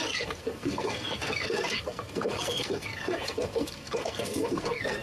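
Small waves slapping and knocking irregularly against a boat's hull, with short high squeaks, each bending in pitch, every second or so.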